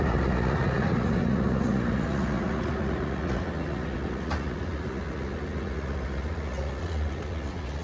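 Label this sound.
truck engine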